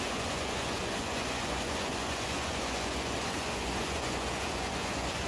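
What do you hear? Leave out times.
Fast-flowing glacial river rushing steadily over rapids, a constant loud roar of churning whitewater.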